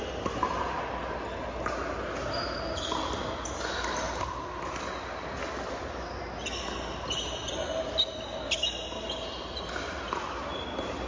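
Pickleball rally: paddles striking the plastic ball with sharp pops, many of them at irregular intervals, with short sneaker squeaks on the hardwood court. The hits echo in a large gym hall.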